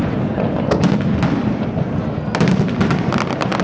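Aerial fireworks shells bursting with bangs and rapid crackling, in a cluster about a second in and a denser one from about two and a half seconds.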